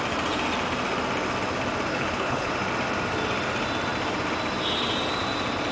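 Steady, even engine noise and hiss from a WDP-4 (EMD GT46PAC) diesel locomotive approaching in the distance. A faint high tone joins about four and a half seconds in.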